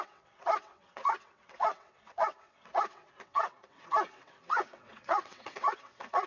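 German Shepherd dog barking in a steady, even rhythm, a little under two barks a second, at a helper standing in a blind: the bark-and-hold exercise of protection training.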